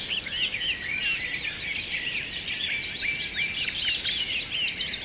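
Many birds chirping and calling at once, short high calls overlapping one another without a break.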